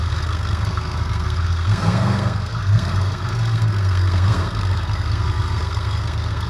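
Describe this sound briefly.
Metric Caddy demolition derby car's engine heard from inside the stripped cockpit, running and revving up several times, with bursts of clatter from the car's loose body and cage at the revs.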